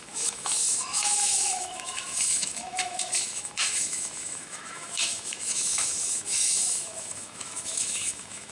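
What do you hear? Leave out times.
A sheet of white paper being folded and creased by hand: irregular crisp rustling in short bursts.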